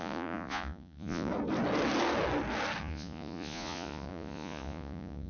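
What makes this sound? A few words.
motorcycle engine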